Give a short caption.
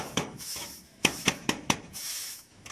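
Stick brooms sweeping thick volcanic ash off roofing, in runs of quick scratchy strokes, with a dustpan scraping through the ash.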